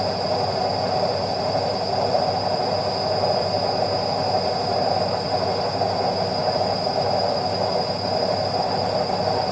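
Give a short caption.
Indesit front-loading washing machine on its full spin cycle: a steady hum of the spinning drum and motor with a thin, even high whine over it.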